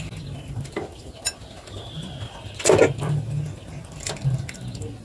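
A plastic slotted spatula knocking and scraping against a cooking pot and a plate as boiled fish heads are lifted out of the broth, with one sharp clack about three seconds in.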